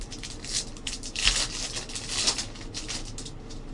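A stack of hockey trading cards handled by hand: quick papery rustles and flicks as the cards slide against each other, busiest in the middle.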